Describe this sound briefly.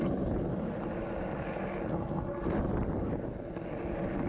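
Stunt scooter wheels rolling fast over wet, rough asphalt, with wind buffeting the microphone.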